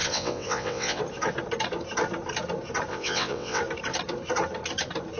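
Irregular metallic clicking and ratcheting from the engine of a walk-behind power tiller as its parts are worked by hand, several clicks a second over a faint steady hum.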